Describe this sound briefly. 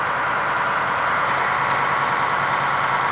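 Caterpillar D6H crawler dozer's six-cylinder diesel engine idling steadily.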